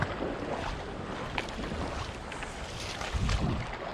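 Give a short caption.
Steady rush of river water, with gusts of wind rumbling on the microphone now and then and small splashy ticks throughout.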